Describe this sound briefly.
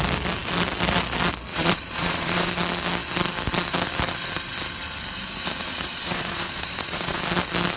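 Pulsed restoration laser striking black crust on carved stone: a dense, rapid crackle as the crust is blasted off, broken by a few short pauses, with a low steady hum underneath.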